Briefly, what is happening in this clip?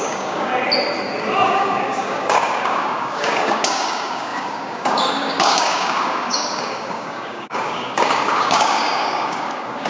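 One-wall racquetball rally: the ball cracks off racquets and the front wall at irregular intervals, each hit echoing in the hall. Sneakers squeak on the court floor between the hits.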